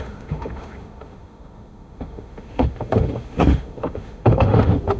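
Small boat being rowed: oars knocking and creaking in their oarlocks as they work the water. A few scattered knocks about halfway through, then a denser run of thumps near the end.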